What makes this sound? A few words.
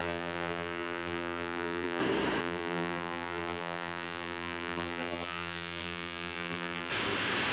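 bus engine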